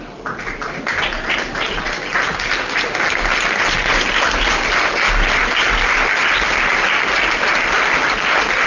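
Audience applauding, starting about half a second in and building up.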